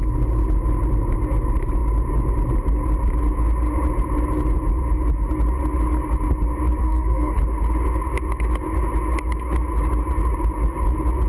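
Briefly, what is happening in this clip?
Motorcycle engine running steadily at cruising speed, heavily buffeted by wind on the microphone of the riding camera.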